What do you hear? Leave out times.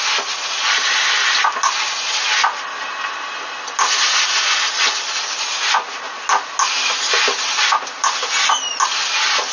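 Steam-generator iron giving off hissing bursts of steam in several spells.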